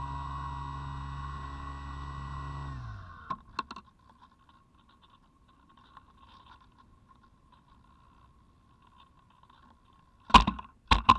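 Brushless electric motor and propeller of a Parkzone Radian Pro model glider running with a steady whine, heard from the onboard camera, then cutting off about three seconds in. Near the end come several loud thumps and scraping as the plane touches down and skids in the snow.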